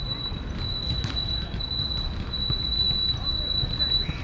Banyan Ave., National Taiwan University - Bird and Basketball sounds
At the university, Next to the stadium, Chirp, Bicycle sound, Basketball court